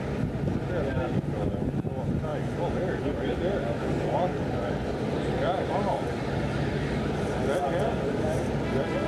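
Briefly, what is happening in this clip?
Outdoor noise on a camcorder microphone: a steady rush of wind over a constant low hum, with indistinct voices in the background.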